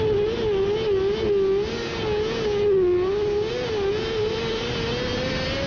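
Onboard sound of a winged micro sprint car's engine held at high revs while racing on a dirt oval. Its note wobbles up and down in quick short dips through the first half, then climbs steadily toward the end.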